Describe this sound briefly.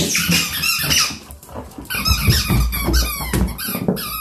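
A dog's squeaky ball toy squeaking over and over as the dog bites on it.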